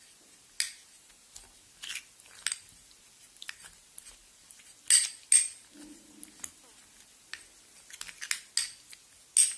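Metal spoon clinking and scraping against a small glass bowl while mashing a lump of homemade yeast dough to dissolve it in rose water. Irregular clicks, the sharpest a little past four and a half seconds in and again near the end.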